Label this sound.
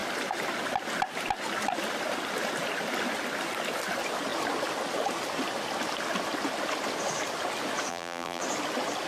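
stream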